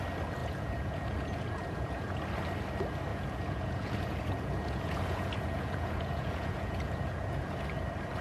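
Small waves lapping and splashing against shoreline rocks, with a steady low rumble underneath.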